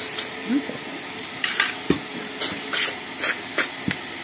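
Close-up eating sounds: wet mouth smacks and chewing as a woman eats rice by hand, a string of short sharp smacks coming irregularly, a few each second.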